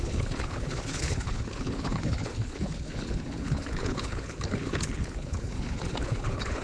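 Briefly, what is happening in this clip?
Wind buffeting a chest-mounted action camera's microphone as a mountain bike rolls fast over gravel singletrack, with a steady low rumble and scattered clicks and rattles from the tyres and bike.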